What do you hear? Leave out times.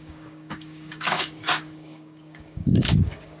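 Scattered knocks, clicks and handling noise.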